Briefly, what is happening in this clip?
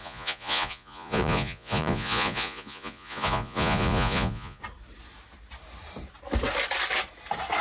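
Small plastic storage boxes being handled and slid back into a toolbox locker.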